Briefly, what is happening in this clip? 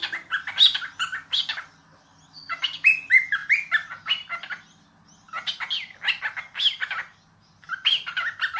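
Cockatiel singing.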